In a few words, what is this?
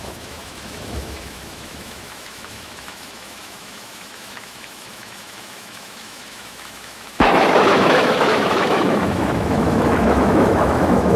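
thunderstorm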